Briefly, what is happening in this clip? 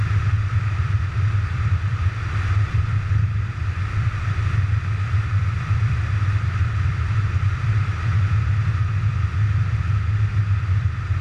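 McLaren 570GT driving at a steady speed, picked up by a camera mounted outside on the car's nose: a deep, steady rumble of road and wind noise, with no revving or gear changes.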